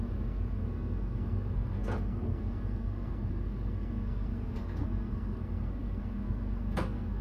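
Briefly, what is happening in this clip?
Steady low hum inside the driver's cab of an NS VIRM double-decker electric train, with a few scattered clicks.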